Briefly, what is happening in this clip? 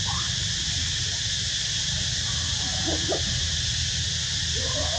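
A steady, high-pitched chorus of insects buzzing without a break, with a few faint short clicks and calls scattered through it.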